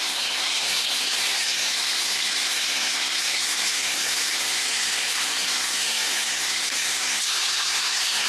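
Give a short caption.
Marinated rib-eye steaks sizzling in hot oil in a frying pan.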